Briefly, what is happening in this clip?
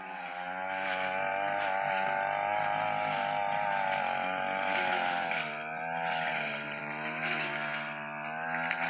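Backpack brush cutter's small engine running under load, its pitch wavering up and down as the throttle and the cutting load change while it cuts grass and ferns.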